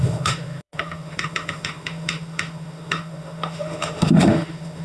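Hands handling velvet fabric and a book: scattered small clicks and soft rustles, with a short louder bump about four seconds in, over a faint steady low hum.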